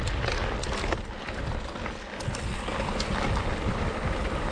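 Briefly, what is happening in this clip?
Cross-country mountain bike ridden along a dirt trail: tyre rumble with a constant rattle and clatter of the bike over rough ground, and wind buffeting the onboard microphone.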